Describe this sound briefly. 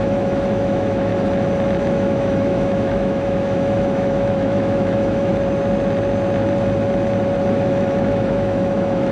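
Caterpillar 140G motor grader's six-cylinder diesel engine running at a steady speed while the grader travels along the road, heard from inside the cab, with a steady whine over a low rumble.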